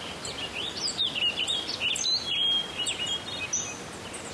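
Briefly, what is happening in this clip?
Songbirds singing.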